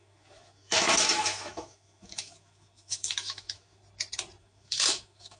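Hands handling plastic and paper packaging of phone earphones: a string of short rustles, the loudest about half a second in, with four smaller ones after it.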